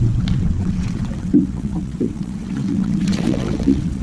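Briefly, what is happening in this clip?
Bass boat sitting on the water.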